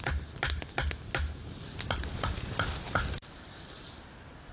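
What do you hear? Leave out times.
A wooden stake being driven into the ground with a wooden club.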